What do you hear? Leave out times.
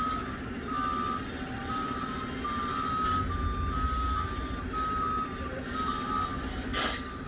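Semi-truck backing a trailer.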